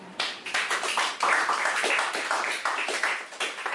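A small audience clapping, a dense patter of hand claps starting about half a second in.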